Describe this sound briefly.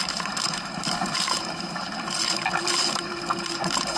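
Water rushing and splashing along the hull of a Musto Skiff sailing dinghy under way, with scattered knocks from the boat.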